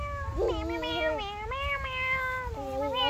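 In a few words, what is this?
cat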